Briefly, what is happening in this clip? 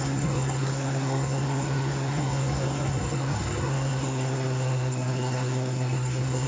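Engine of the towing vehicle running steadily at an even speed, heard from on board as a constant low hum with no change in pitch.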